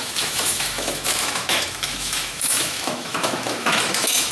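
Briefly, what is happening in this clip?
Dishes knocking and clinking on a wooden table as plates, glasses and bread are handled and set down.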